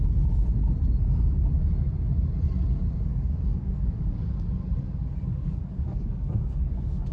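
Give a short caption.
Car being driven, heard from inside the cabin: a steady low rumble of engine and tyre road noise.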